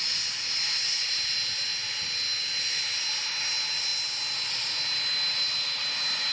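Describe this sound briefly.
Twin rear-mounted turbofans of a small business jet at taxi power, a high whine that slides up and down in pitch over a steady rush.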